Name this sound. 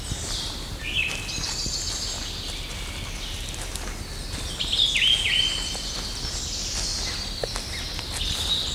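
songbirds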